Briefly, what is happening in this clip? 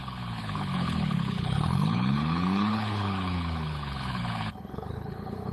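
Smart Fortwo 800cdi's 799 cc three-cylinder diesel engine revving.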